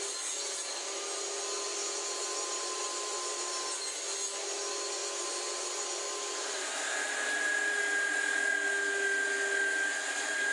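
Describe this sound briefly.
Homemade drill press's electric motor running at high speed with a steady whine while its bit bores into a wooden block.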